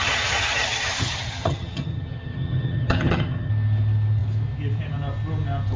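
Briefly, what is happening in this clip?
Small handheld power tool run against the sheet metal at the car's fender in three bursts.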